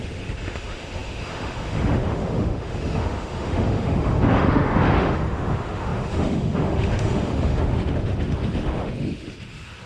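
Wind rushing over an action camera's microphone as a mountain bike descends fast on a dirt forest trail, mixed with the rumble of tyres over rough ground. The noise eases off for about a second and a half near the end, then comes back.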